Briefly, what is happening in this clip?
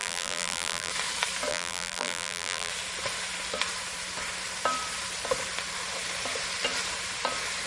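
Ground beef frying and sizzling in oil in a large soup pot, with a steady hiss. It is being stirred and broken up with a utensil that clicks and scrapes against the pot now and then.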